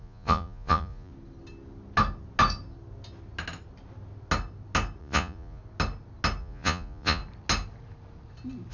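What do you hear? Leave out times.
Blacksmith's hand hammer forging a red-hot horseshoe on an anvil horn.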